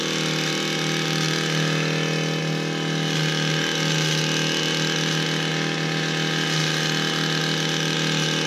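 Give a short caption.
Gas-engined Stihl long-reach hedge trimmer running at full throttle while cutting the hedge.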